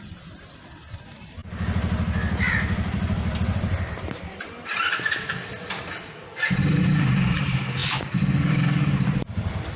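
A motorcycle engine running close by, loud from about two seconds in, easing off midway and coming back louder for about three seconds near the end. Small birds chirp in the first second.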